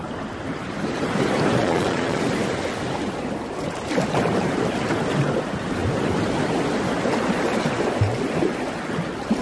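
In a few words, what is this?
ocean waves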